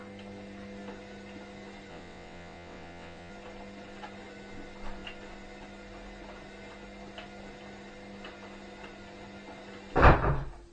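Indesit front-loading washing machine running with a steady hum and faint ticking, with a soft knock about four and a half seconds in. About ten seconds in, a loud clunk comes and the hum cuts off.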